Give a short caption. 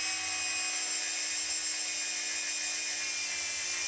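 Bosch EasyCut 12 cordless Nanoblade saw running under heavy load in a plunge cut into a hardwood block.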